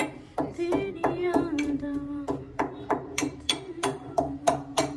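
A pestle pounding garlic, ginger and chillies into a paste in a small metal mortar cup. It strikes in a steady beat of about three to four knocks a second.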